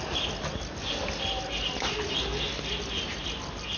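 A bird chirping faintly, short high chirps repeated steadily, with a single sharp click about halfway through.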